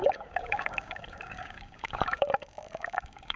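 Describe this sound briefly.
Water splashing and sloshing at a camera held at the waterline.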